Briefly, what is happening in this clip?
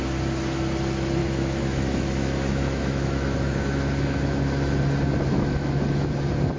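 Outboard motor driving a small aluminium boat at speed, running steadily, with wind on the microphone and water rushing past the hull.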